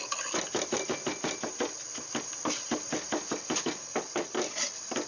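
Kitchen knife rapidly mincing ginger on a wooden cutting board: quick, even chops, about six a second.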